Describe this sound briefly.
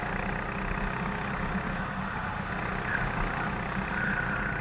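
Go-kart engine heard from the driver's seat, running hard down the straight.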